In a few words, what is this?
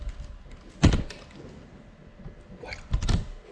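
knock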